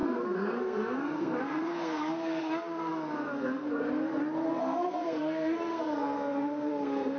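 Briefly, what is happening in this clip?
Car engine held at high revs, with tyres squealing during drifting. The pitch wavers and glides up and down, with a few abrupt changes along the way.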